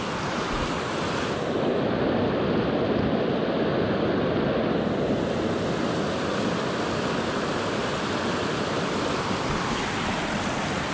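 Mountain creek rushing over boulders in whitewater riffles and small cascades: a steady, even hiss of water.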